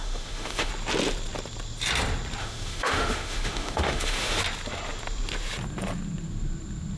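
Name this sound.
hammer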